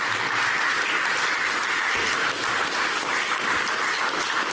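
A group of people applauding, with steady, dense hand-clapping throughout.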